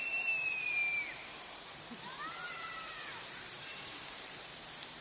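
Tall fountain jet of water shooting up and falling back into its pool, a steady rushing hiss of spray and splash. Over it, a couple of high, drawn-out tones rise and fall, about a second each, near the start and midway.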